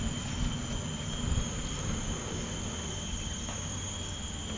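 Steady, high-pitched chirring of insects, with a faint low rumble underneath.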